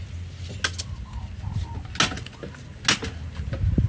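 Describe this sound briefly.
Wire mesh being fixed to a wooden cage frame with a staple gun.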